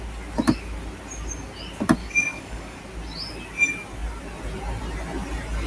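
Two faint clicks of a computer mouse, about a second and a half apart, with a few faint short high chirps behind them.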